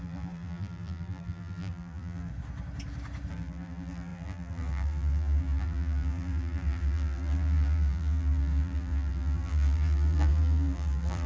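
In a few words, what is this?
jeep engine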